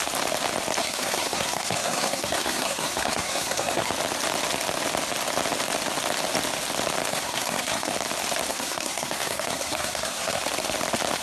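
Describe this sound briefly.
Steady rain falling on the forest camp and its plastic tarps: a dense, even patter of close drop hits that does not let up.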